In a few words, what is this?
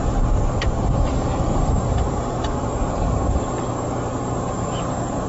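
insects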